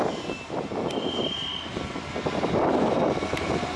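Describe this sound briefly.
Distant engine rumble, rising and falling unevenly.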